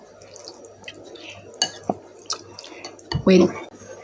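A few faint, sparse clicks and wet smacks from eating noodles, the sharpest about two seconds in.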